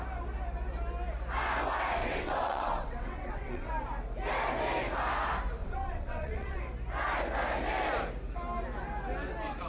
中正區幸福里, Taipei City - soundwalk
Walking around the protest area, from Qingdao E. Rd, Linsen S. Rd.Zhongxiao E. Rd.